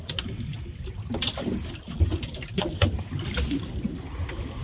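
Wind buffeting the microphone and choppy water slapping against an aluminium boat hull, with a few heavier low thumps and scattered short clicks and knocks.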